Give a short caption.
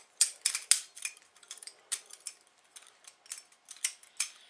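Butterfly knife being flipped and spun by hand: rapid, irregular metallic clicks and clacks as its handles swing open and shut, in quick flurries with a few short pauses.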